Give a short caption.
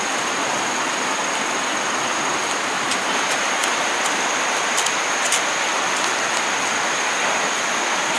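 Outdoor garden ambience: a steady high insect drone over a broad hiss, with a few soft taps and scrapes as seedlings are planted and soil is worked by hand with a small tool.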